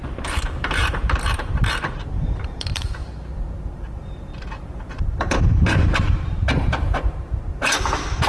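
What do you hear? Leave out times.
Hand ratchet with an 18 mm socket undoing the lower radius-rod bolt on a Can-Am Maverick X3's rear suspension: bursts of ratchet clicks as the handle swings back.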